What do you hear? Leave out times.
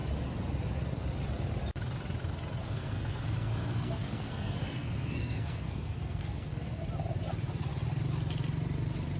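Street traffic: motorbike and car engines running past in a steady low rumble.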